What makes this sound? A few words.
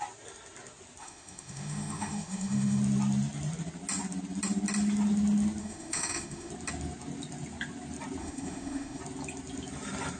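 trolling motor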